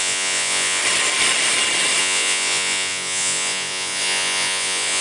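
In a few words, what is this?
angle grinder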